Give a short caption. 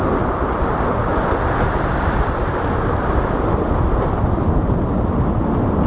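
Steady, loud wind noise as air rushes over an action camera's microphone in paragliding flight.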